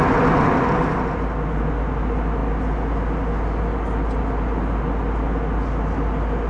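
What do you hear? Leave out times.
Airbus A321neo cabin noise in cruise: a steady rush of air over a low engine hum.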